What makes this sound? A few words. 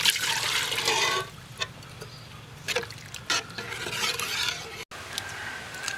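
pouring liquid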